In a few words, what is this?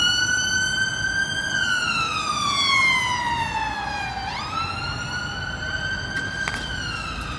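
siren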